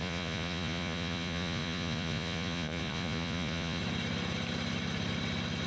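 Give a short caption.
Band sawmill running steadily, its vertical band blade cutting lengthwise through a log as it is fed through.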